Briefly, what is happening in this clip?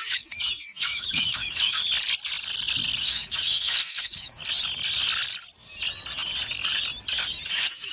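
A brood of thrush nestlings begging at the nest with a dense run of high, squeaky cheeps.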